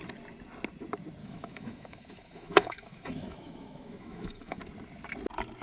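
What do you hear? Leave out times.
Irregular knocks and clunks of speargun gear and line being handled on a kayak, over a low rumble of water and camera-housing noise.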